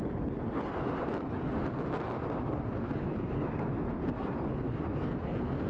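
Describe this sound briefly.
Wind buffeting the microphone and running noise from a moving vehicle: a steady loud rumble and rush.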